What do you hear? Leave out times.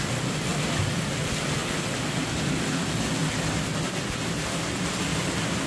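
Ground fountain firework (anar) spraying sparks with a loud, steady hissing rush and a fine, dense crackle.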